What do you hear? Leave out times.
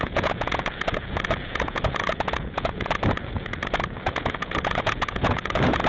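Mountain bike jolting over bumpy snow: a dense, continuous rattle of knocks and clicks from the bike and its front-mounted camera, with the fat front tyre crunching through the snow.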